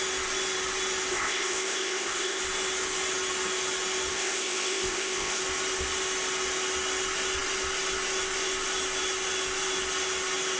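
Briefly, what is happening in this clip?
Mini shop vac running steadily, its nozzle sucking dust out of a ceiling bathroom exhaust fan housing: a constant motor hum over rushing air.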